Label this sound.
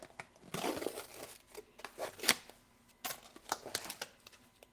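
plastic tub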